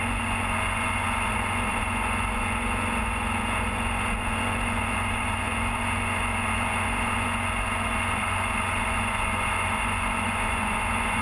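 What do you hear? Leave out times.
Motorcycle engine running steadily at a constant cruising speed, a continuous even drone with road noise and no change in speed or gear.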